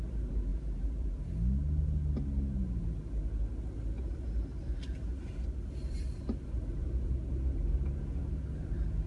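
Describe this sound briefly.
A car driving along a road: a steady deep rumble of engine and tyres.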